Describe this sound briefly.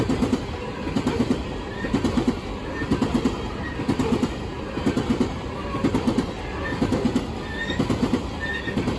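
Aluminum coal gondolas of a freight train rolling past close by: a steady rumble of steel wheels on rail.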